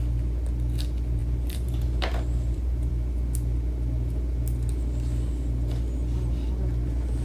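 Light clicks and rustles of small paper and cardboard craft-kit pieces being handled, the sharpest click just after the start, over a steady low hum that pulses about twice a second.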